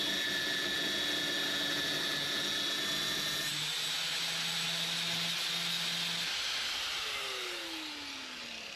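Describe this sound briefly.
Electric angle grinder cutting a slit into the steel bracket on a Craftsman LT1000 mower deck, running steadily with a high whine as the disc bites the metal.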